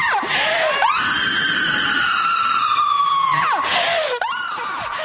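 A person screaming: a long, high held scream that falls away, a harsh gasp, then a second long scream that falls off in turn, and a shorter falling cry near the end.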